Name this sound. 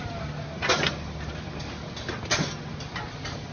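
wrapping machine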